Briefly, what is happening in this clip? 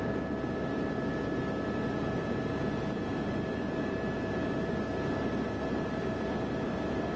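Steady engine and airflow drone of a small aircraft heard from inside its cabin, with a few thin steady whining tones over the noise.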